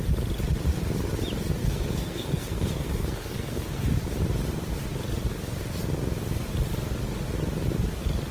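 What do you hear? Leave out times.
Silver tabby cat purring as its back is stroked: a faint, continuous low rumble.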